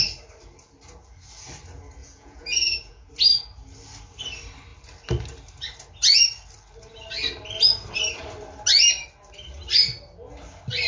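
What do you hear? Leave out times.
Domestic canaries calling.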